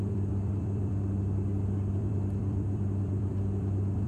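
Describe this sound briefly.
Turboprop airliner's engine and propeller droning steadily, heard inside the cabin in cruise: a loud, constant deep hum with a strong low tone and its overtone.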